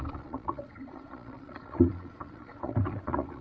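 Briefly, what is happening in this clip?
Irregular knocks and clunks of paddles against a paddled boat's hull.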